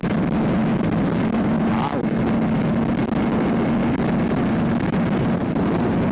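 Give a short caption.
Aprilia 50cc two-stroke motorcycle engine running at steady cruising revs, holding one even pitch, with wind rushing over the microphone.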